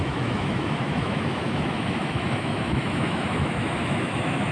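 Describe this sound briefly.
River water rushing over rocks in whitewater rapids, a steady rushing noise.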